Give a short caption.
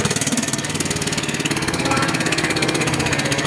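Kubota ER65 single-cylinder horizontal diesel engine running steadily with a fast, even exhaust beat.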